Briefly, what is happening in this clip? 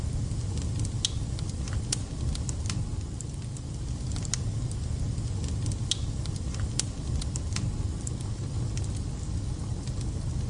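Wood fire burning in a fireplace: a steady low rumble of flames with scattered sharp crackles and pops from the burning logs.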